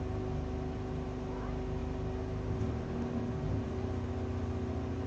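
Alexander Dennis Enviro200 single-deck bus heard from inside the saloon: the diesel engine runs under a steady high whine, and the engine note changes about halfway through.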